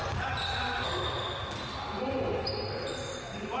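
Live sound of an indoor basketball game: a basketball bouncing on a hardwood court, brief high sneaker squeaks, and players' voices calling out.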